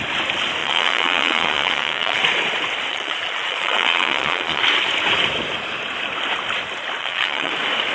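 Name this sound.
wind and water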